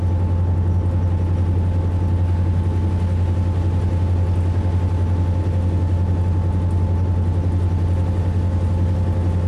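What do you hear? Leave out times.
Series 661 diesel locomotive's EMD V16 two-stroke diesel engine running steadily as the locomotive travels. It gives a deep, even drone with a few thin steady whining tones above it.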